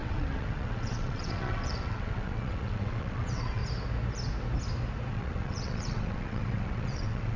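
Steady low background hum with about a dozen short, high chirps scattered through it, often in pairs.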